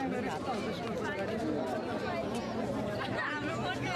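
People talking, several voices overlapping in steady chatter.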